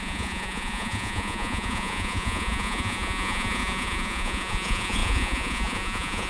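Go-kart engine running at racing speed, picked up by the kart's onboard camera, with a low rumble that grows louder just past the middle.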